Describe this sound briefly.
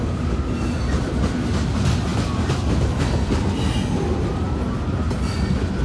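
Freight train cars rolling past, with a steady rumble and clatter of wheels on the rails.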